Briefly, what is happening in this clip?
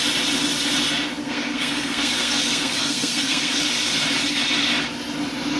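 Hot air rework station blowing: a steady hiss of air over a constant fan motor hum, the hiss swelling and falling back several times, as it heats the flux-coated solder joints of a micro USB port on a circuit board.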